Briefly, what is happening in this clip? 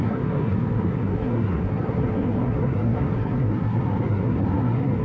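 Airliner cabin noise from the wing-mounted turbofan engines and the airflow during the climb after takeoff: a steady, even rushing drone with a faint steady hum in it.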